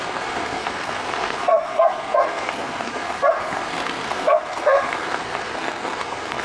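Finnish Lapphund barking in short sharp barks while chasing sheep: three quick barks, then one, then two more. A steady rushing background noise runs underneath.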